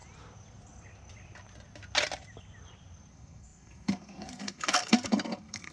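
Scattered knocks and rattles, busiest and loudest from about three and a half to five seconds in, over a steady thin high-pitched insect drone and a low hum.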